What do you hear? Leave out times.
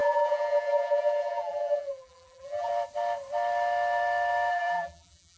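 Steam whistle on a 7¼-inch gauge model of the BR 8P 'Duke of Gloucester' locomotive, in full steam at about 90 psi, sounding several notes together.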